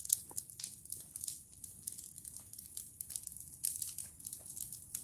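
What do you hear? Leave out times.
Burning brush pile crackling, with frequent sharp pops and snaps from the burning branches.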